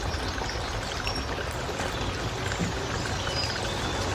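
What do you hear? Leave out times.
Water pumped from a bowser running steadily out of a hose into a partly filled pond lined with rubber sheet, as the pond fills, with a few faint clicks over it.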